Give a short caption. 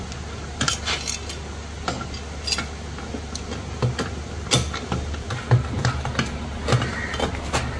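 Hand tools clinking and scraping against the gear and shaft of a Yamaha outboard's lower-unit gearcase as it is taken apart: irregular sharp metal clicks and knocks over a steady low hum.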